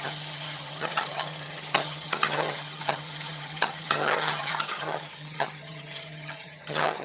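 A spatula stirring and scraping thick chicken pickle masala around a non-stick kadai as it fries over the flame, in irregular scrapes and soft knocks. A steady low hum runs underneath.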